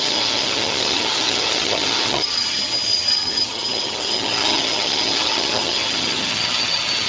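Table saw running with the dust extractor as a wooden plank is crosscut on the saw's sled: a steady, loud machine noise with a high whine that drops slightly in pitch in the second half.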